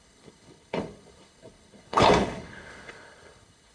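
The driver's door of a 1970 Plymouth Cuda being shut. A light click comes about a second in, then a single heavy thunk a little after two seconds that fades quickly.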